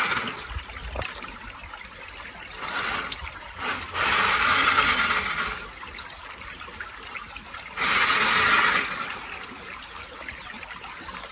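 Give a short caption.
Radio-controlled off-road car's motor and drivetrain whining in short bursts of throttle as it crawls over creek-bed rocks.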